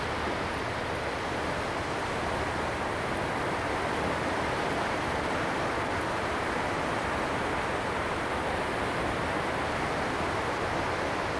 沙崙海灘, New Taipei City - the waves
At the beach, the waves
Zoom H2n MS+XY
Tamsui District, New Taipei City, Taiwan